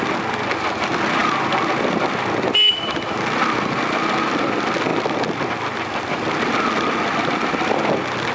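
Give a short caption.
Yamaha Enticer 125 single-cylinder motorcycle engine running under way, with wind and road noise.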